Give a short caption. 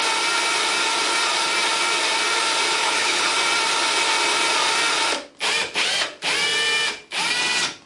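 AEG cordless drill with a cobalt bit drilling into a broken bolt.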